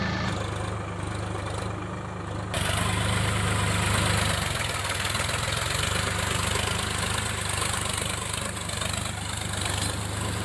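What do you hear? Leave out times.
Sonalika DI-50 DX tractor's diesel engine running steadily under load as it pulls a tined cultivator on steel cage wheels through a flooded paddy.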